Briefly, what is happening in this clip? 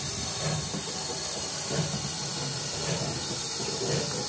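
Steam locomotive, GWR 57xx-class pannier tank 7754, hissing steam from its open cylinder drain cocks.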